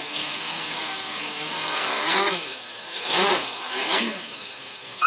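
Quadcopter's motors and propellers whining steadily, swelling and rising then falling in pitch three times as the throttle changes. A dog barks once right at the end.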